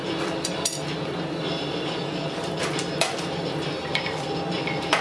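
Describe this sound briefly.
Scattered metallic clinks and taps of blacksmith's tongs and tools against a steel anvil while a red-hot guard blank is handled.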